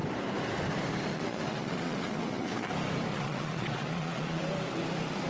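Town street noise with a motor vehicle's engine running as a steady low hum, and a couple of faint clicks near the middle.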